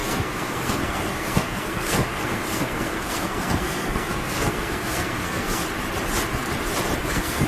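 Long fingernails scratching and rubbing fluffy grey fur right against the microphone, a continuous dense rustle broken by many quick scratch strokes.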